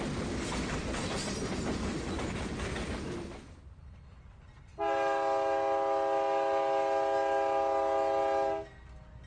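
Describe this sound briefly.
Freight cars rolling past, steel wheels rumbling and clicking over the rail joints.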